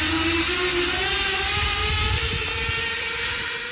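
Zipline trolley running along a steel cable: a loud whirring hiss with a tone that rises in pitch during the first second as the rider picks up speed, then holds steady.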